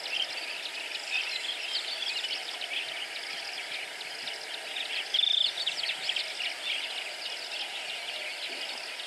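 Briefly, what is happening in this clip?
Wetland ambience of small birds chirping and twittering over a steady faint hiss.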